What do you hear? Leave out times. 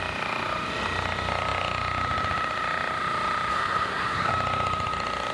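Handheld percussive massage gun running against a person's back, a steady high motor whine with a rapid rattling hammer underneath, its pitch dipping slightly now and then.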